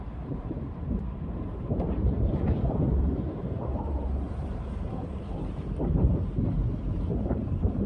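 Wind buffeting a bicycle-mounted camera's microphone while riding, a loud irregular low rumble that swells and dips, with road noise under it.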